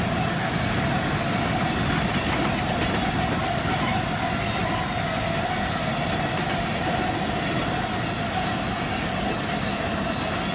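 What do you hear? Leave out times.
Diesel freight train approaching with a low engine rumble.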